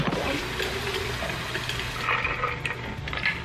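Kitchen faucet running water into stainless-steel water bottles, a steady rush, with a few clinks of the bottles at the start.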